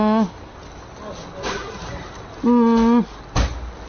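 A woman's voice making two short held vowel sounds, each about half a second at a steady pitch, one at the start and one about three seconds in. A brief thump follows near the end.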